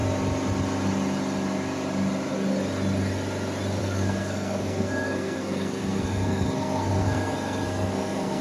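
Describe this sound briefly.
York reciprocating refrigeration compressor running: a steady mechanical hum with a slowly pulsing low tone. It is running with a leaking or defective valve reed, which the uploader takes for the cause of its cylinder head overheating to about 115 °C.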